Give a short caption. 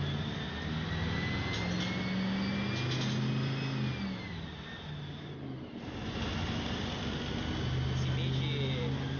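Mercedes-Benz OF-1519 city bus's front-mounted diesel engine heard from inside the cabin while driving.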